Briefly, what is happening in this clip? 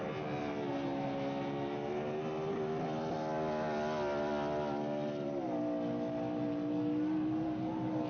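NASCAR Busch Series stock car's V8 engine held at high revs during a victory burnout, spinning the rear tires into smoke.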